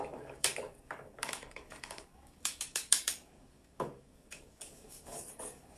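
Hard plastic toy food and toy utensils clicking and clattering as they are handled and picked out of a plastic toy sink. The clicks come irregularly, with a quick cluster about two and a half seconds in.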